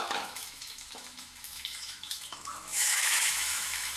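Chopped onion and garlic going into hot oil in which mustard seeds and fenugreek have already spluttered. A few light knocks come first, then a loud burst of sizzling about three seconds in that slowly dies down.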